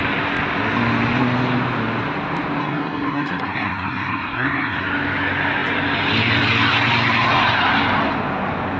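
Road traffic going by: car engines running past, with one vehicle passing close and swelling loudest about six and a half to eight seconds in.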